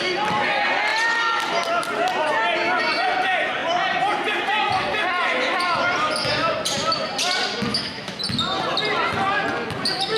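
Basketball being dribbled on a hardwood gym floor, bouncing repeatedly, under players' and spectators' shouting voices that echo in the large gym.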